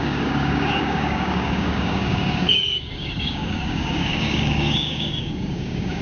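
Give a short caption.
People talking in the background over steady vehicle engine noise from the road.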